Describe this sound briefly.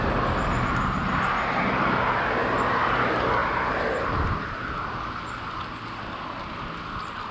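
Road and traffic noise heard while cycling.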